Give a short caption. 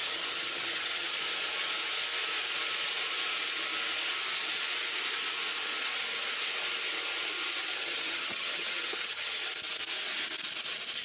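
KATO 205 series model train running past on the track.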